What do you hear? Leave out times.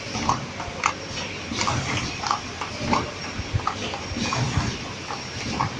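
Tea bag packaging machine running.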